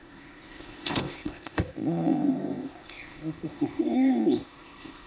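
A steel throwing knife hits a coconut on a wooden target with one sharp strike a little under a second in, slicing through it into the wood, and a lighter click follows. Two drawn-out calls that fall in pitch come after.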